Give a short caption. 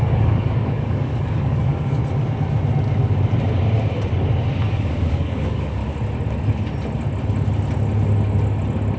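Cummins ISL9 inline-six diesel of a NABI 40-SFW transit bus, heard inside the bus while it is driving.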